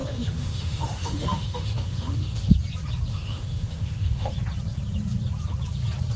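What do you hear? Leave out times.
Chickens clucking in short, scattered calls while a hen and her chicks forage, over steady low background noise, with a few brief clicks.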